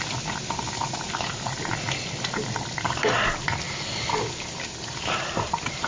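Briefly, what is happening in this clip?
Chicken curry simmering faintly in a stainless steel pot while a wooden spoon stirs it, with a few short knocks and scrapes of the spoon against the pot.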